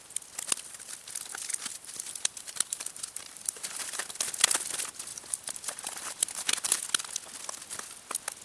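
Large curled sheets of birch bark being handled and stood upright, crackling and rustling with many sharp clicks and knocks, busiest around the middle.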